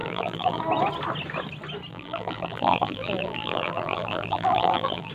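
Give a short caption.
A flock of free-range chickens, roosters and hens together, calling with many short overlapping calls while they peck at feed.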